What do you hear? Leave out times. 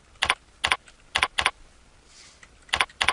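Computer keyboard keystrokes: about eleven short clicks in uneven clusters of two or three as a user ID and password are typed into a web form.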